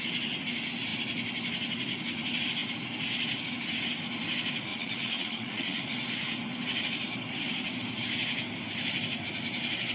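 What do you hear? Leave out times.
Crickets chirping in a steady, evenly pulsing chorus, with a faint low hum underneath.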